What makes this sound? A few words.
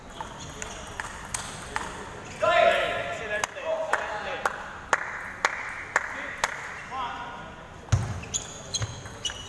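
table tennis ball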